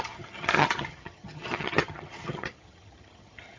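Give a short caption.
Takeout food packaging being handled and unpacked: irregular rustling and crinkling with clicks and knocks.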